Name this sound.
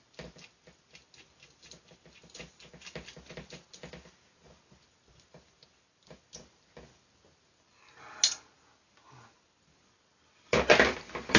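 hand tools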